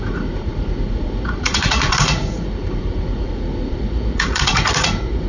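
IBM Model F buckling-spring keyboard being typed on: two quick bursts of sharp clacking keystrokes, about two and a half seconds apart, as a short file name is entered.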